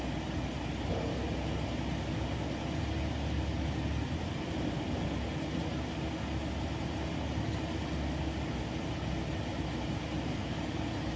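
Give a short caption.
A diesel engine idling steadily, a continuous low drone that neither rises nor falls.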